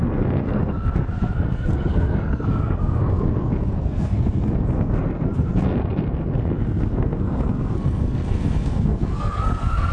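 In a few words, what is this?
siren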